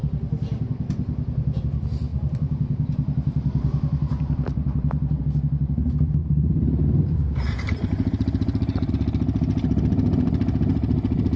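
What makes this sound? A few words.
motorcycle exhaust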